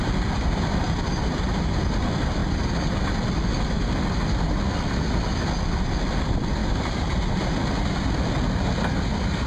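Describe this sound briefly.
Long freight train of covered wagons rolling past at speed: a steady, loud rumble and rattle of steel wheels on the rails.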